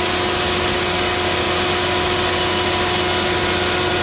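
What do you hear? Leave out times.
Boeing 777-300ER's GE90-115B turbofan being started with air from a ground air start unit: a steady turbine whine.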